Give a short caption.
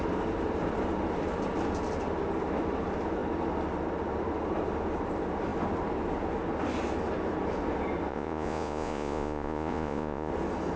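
JR KiHa 75 series diesel railcar (KiHa 75-301) running along the line, heard from on board: a steady diesel drone over wheel-on-rail rumble, with occasional short clicks from the track.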